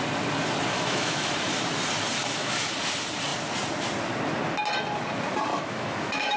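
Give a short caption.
Metal cookware clinking and ringing: a stainless sauté pan and sheet tray knocked against the steel grates of a gas range.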